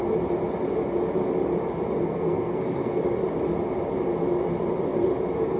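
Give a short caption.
A lit forge running with a steady rumbling roar that does not change.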